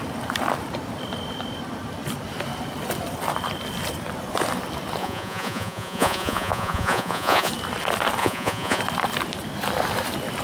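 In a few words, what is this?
footsteps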